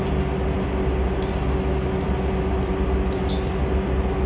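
Kitchen knife slicing through a lemon on a ceramic plate: a few faint clicks and scrapes as the blade meets the plate, over a steady low hum.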